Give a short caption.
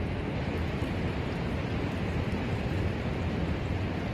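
Steady wind rumble on the microphone outdoors, heavy in the low end, with a few faint clicks.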